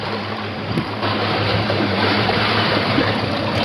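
Wind and sea water rushing past a moving catamaran, with a steady low hum underneath and a small knock about a second in.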